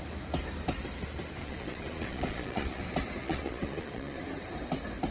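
Steam-hauled passenger coaches rolling past on jointed track: the wheels click over the rail joints in quick pairs over a steady low rumble.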